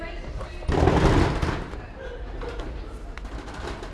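A loud, dense thump and scuffle lasting under a second, about a second in, as someone climbs over a corrugated metal site hoarding onto scaffolding. Indistinct voices of passers-by are heard behind it.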